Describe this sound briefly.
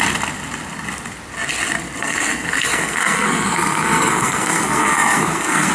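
Skateboard wheels rolling over asphalt, a rough rumble that grows steadily louder as the rider comes closer, with a few sharp knocks of the board.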